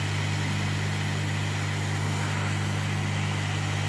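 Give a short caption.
Hot-air rework station blowing a steady stream of air, reflowing solder paste to solder a capacitor onto its pads, over a steady low electrical hum.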